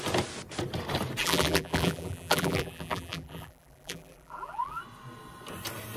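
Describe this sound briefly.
VCR taking in and loading a videocassette.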